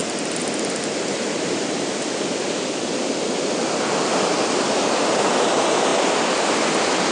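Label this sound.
surf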